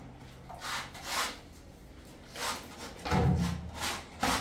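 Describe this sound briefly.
Hand scrapers and trowels scraping plaster on a wall and in a mixing bowl in quick, repeated strokes.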